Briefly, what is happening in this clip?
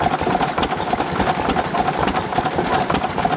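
Small Lister stationary engine running steadily, belt-driving a reciprocating water pump, with a fast, even knocking beat that carries on throughout.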